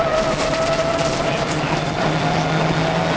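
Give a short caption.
Subaru Impreza 555 rally car's turbocharged flat-four engine pulling at a fairly even pitch, heard from inside the cabin. A few sharp clicks and knocks from the rough road surface sound over it.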